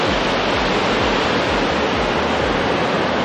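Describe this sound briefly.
Muddy runoff water from a fresh landslide rushing down the slope and across the road, a loud, steady rush.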